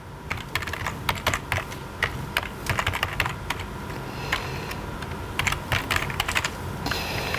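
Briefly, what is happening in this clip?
Typing on a computer keyboard: quick, irregular key clicks, over a faint steady hum.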